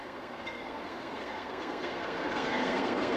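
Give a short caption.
BNSF freight train's diesel locomotives sounding their air horn in short blasts.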